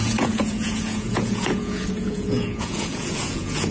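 Cardboard box and packaging being handled as it is opened, with a few sharp clicks and knocks: the loudest about half a second in, two lighter ones about a second later.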